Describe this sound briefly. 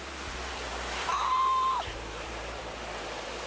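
Ocean surf breaking and washing up the sand in a steady rush of waves.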